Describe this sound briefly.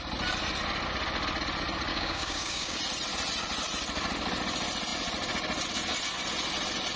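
Engine-driven homemade circular saw bench running steadily, its large blade ripping along a teak log.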